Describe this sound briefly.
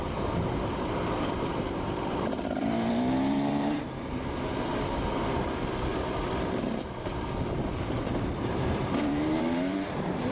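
Husqvarna 300 two-stroke single-cylinder dirt bike engine pulling under load, its pitch rising again and again as the throttle is opened and it climbs through the revs, over wind and tyre noise.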